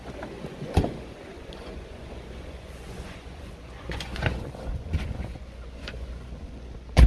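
A car's driver's door shutting with one heavy thump near the end, after a few scattered knocks and bumps as someone gets into the seat of a Tesla Model 3.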